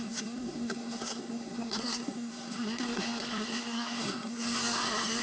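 Plastic Bondo spreader scraping spackle into a crack along a crown-molding joint: faint scratching with light ticks, and a longer scrape about four and a half seconds in, over a steady low hum.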